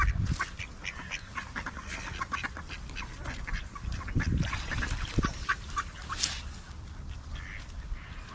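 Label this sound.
duck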